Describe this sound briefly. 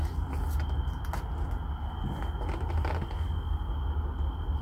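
Foil wet cat food pouch crinkling in a hand while kittens lick and chew from it, with scattered small clicks and smacks over a steady low rumble.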